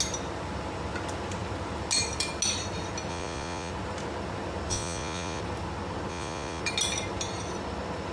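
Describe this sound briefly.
Light clinks and taps of kitchenware, about fifteen in small clusters, as tomato, onion and garlic pieces are dropped into a pot of water, over a steady background hum.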